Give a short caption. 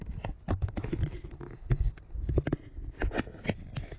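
Irregular knocks, clicks and scrapes over a steady low rumble: handling noise on a handheld camera's microphone as it is carried round the outside of the car.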